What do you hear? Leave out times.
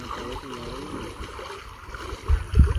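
Floodwater rushing in a steady even hiss.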